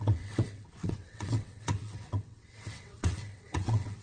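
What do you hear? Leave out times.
Wooden spatula turning and pressing thick, fully cooked rice fufu in a non-stick saucepan.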